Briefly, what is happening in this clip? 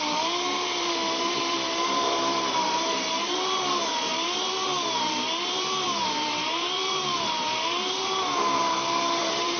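Pneumatic random-orbital (DA) palm sander block sanding primer surfacer on a car hood.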